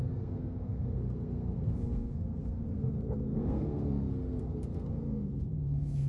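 Dodge Charger 392's 6.4-litre HEMI V8 running as the car slows down, heard from inside the cabin: its pitch falls, rises briefly about three and a half seconds in, then settles low and steady. A sharp click near the end.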